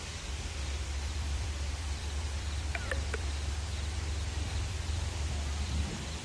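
Fountain jet spraying and splashing, a steady hiss of falling water over a low hum that stops about five and a half seconds in. A brief squeaky sound about two and a half seconds in.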